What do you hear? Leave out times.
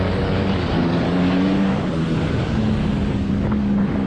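Honda CRF250R four-stroke single-cylinder motocross engine revving hard, its note climbing and dropping over and over as the throttle opens and closes.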